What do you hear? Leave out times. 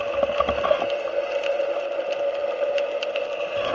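Underwater sound near the surface, heard through a camera's waterproof housing: water sloshing and small knocks and thumps as the diver moves, over a steady high hum.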